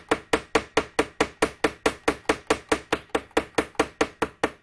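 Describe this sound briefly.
Small hammer peening a brass plug into a clock's mainspring barrel.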